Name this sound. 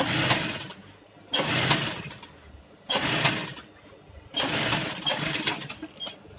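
sewing machine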